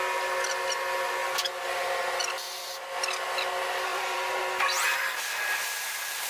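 Air compressor running with a steady hum and hiss of air, and a few light knocks and clicks.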